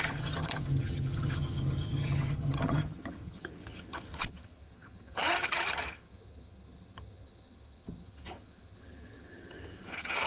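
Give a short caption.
Insects keep up a steady high-pitched buzz.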